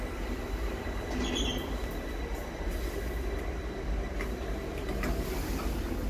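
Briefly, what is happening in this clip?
OTIS Gen2 Life machine-room-less traction elevator car travelling up, with a steady rumble and hiss of the ride heard inside the cab.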